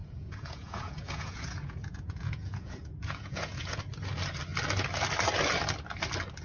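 Paper wrapping rustling and crinkling as a small jar is unwrapped by hand, a dense run of crackles that grows loudest a little past halfway.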